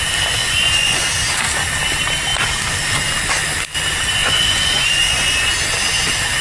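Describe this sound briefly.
Tropical forest ambience.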